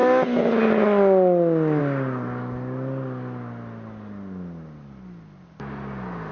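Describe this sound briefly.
2008 Honda Civic Si's four-cylinder engine through a straight-piped axle-back exhaust and K&N short-ram intake.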